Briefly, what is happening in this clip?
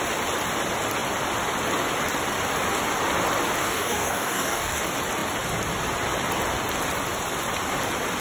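Rainstorm: steady rain falling on leafy trees and grass, an even hiss without breaks or thunder.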